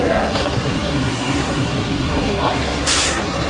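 Fire engine running steadily at the scene of a brush fire, with distant voices calling. A short hiss breaks in about two and a half seconds in.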